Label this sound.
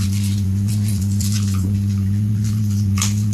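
handling noise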